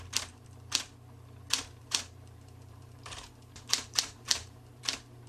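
Typewriter keys striking the paper one after another in an uneven typing rhythm, about a dozen strokes, over a steady low hum.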